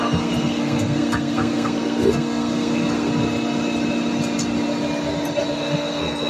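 Steady mechanical hum with several fixed tones, with a few faint small clicks from a brass lever door handle and its lock being handled and fitted into a wooden door.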